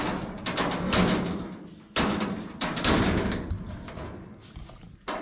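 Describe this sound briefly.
Sheet-metal engine side panel of a 1947 Oliver 60 Row Crop tractor rattling and clanking as it is handled and latched.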